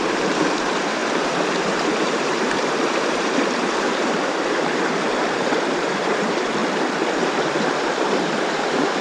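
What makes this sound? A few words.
creek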